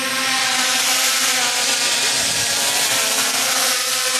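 Drone's propellers buzzing like a swarm of bees as it flies low overhead, the buzz swelling louder about a second in and again near the end.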